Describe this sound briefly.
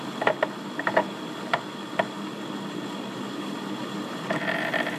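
American Pacemaker geared-head lathe running steadily under power, its motor and headstock gears turning with oil splashing through them.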